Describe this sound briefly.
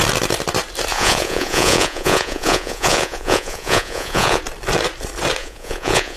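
Close-miked crunching and chewing of packed frozen shaved ice.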